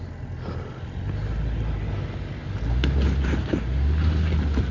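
Range Rover Sport engine running at low revs as the SUV crawls over a loose rock trail, its note swelling about three seconds in. A few sharp clicks and crunches of stones come at the same time.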